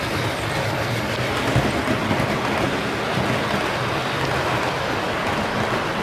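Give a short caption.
HO-scale model train, a C57 steam locomotive hauling passenger coaches, rolling along the track.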